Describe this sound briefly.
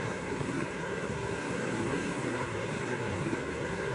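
Bombardier Dash 8 Q400's Pratt & Whitney PW150 turboprop engine starting.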